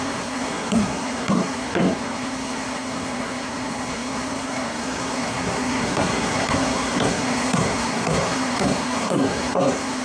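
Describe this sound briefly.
Hand hammer striking wood: a few blows early on, a pause.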